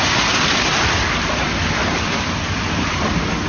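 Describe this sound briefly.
A heavy hailstorm: hail and rain pelting down in a dense hiss over a low rumble.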